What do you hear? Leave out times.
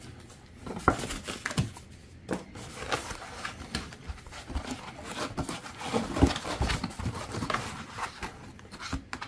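Handling noise of packing: white styrofoam inserts scraping against each other and a plastic bag crinkling as a boxed figurine is packed away, in irregular rustles and scrapes.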